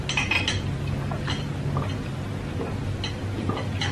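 Close-up eating sounds of chewing king crab meat: a quick cluster of soft, sharp clicks just after the start, then a few scattered single clicks, over a low steady hum.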